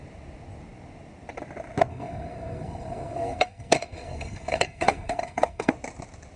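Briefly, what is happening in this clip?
Skateboard wheels rolling on concrete, with sharp clacks of the board hitting the ground: single clacks early on.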